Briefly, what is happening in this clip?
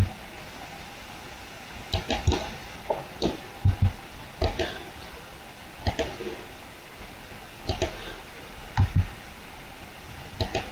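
Sparse computer mouse and keyboard clicks, many in quick pairs, separated by quiet gaps, over near-silent room tone.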